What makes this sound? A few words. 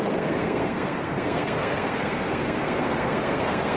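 wind noise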